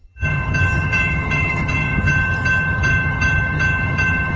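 Railroad grade-crossing warning bell ringing at an even pace, about two and a half strikes a second, as the crossing gates lower. A low rumble runs beneath it.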